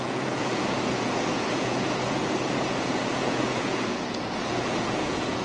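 General Electric rooftop RV air conditioner running: a steady rush of fan noise with a low hum as its compressor is switched on, here without a soft starter. A deeper low rumble comes in about four seconds in.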